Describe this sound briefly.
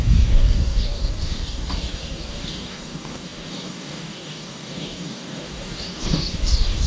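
Small birds chirping and twittering in quick rising and falling calls.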